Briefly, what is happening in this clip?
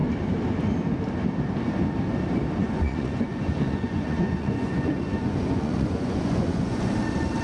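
An electric commuter train runs slowly past close by, its wheels clattering steadily over the rails.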